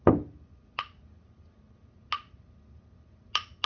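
Wooden rhythm sticks tapped in the pattern of a stick-passing game: a heavier knock on the floor, then single sharp clicks a second or more apart, and two quick clicks near the end.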